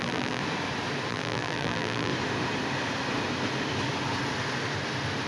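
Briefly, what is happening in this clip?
Loaded open coal wagons of a freight train rolling past: steady noise of steel wheels running on the rails.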